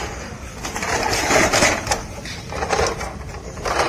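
Plastic toy truck wheels rolling over rough concrete, an uneven scraping rattle with a few clicks that swells twice.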